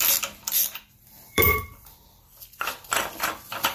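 Metal tools clinking and rattling as the crankshaft bolt is backed off the BMW front crankshaft seal installer by hand. One sharp metallic clink rings out about one and a half seconds in, then a run of light rattling clicks follows.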